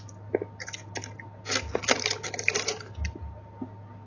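Typing on a computer keyboard: irregular runs of quick key clicks, densest in the middle, then a few stray taps.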